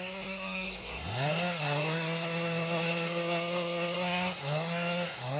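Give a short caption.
Stihl MS 881 two-stroke chainsaw cutting through a thick log, its engine pitch sagging and recovering repeatedly as the chain works in the wood.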